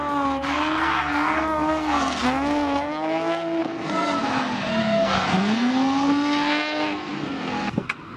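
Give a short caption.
Drift car engines revving hard, their pitch climbing and dropping over and over as the throttle is worked, with tyres screeching as the cars slide.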